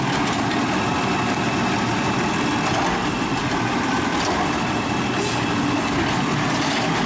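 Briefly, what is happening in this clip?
Diesel automated side-loader garbage truck (Scorpion body) running and revving as it moves along the curb, the engine rising and falling.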